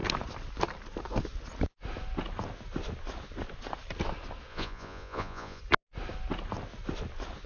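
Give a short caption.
Hiker's footsteps walking steadily up a mountain trail.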